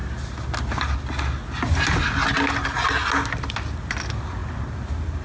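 Plastic clicks and knocks of a C7 Corvette Stingray's rubber-and-plastic air intake tubes being pulled loose from the throttle body and lifted out, with two sharper knocks about one and a half and three seconds in, over a low steady hum.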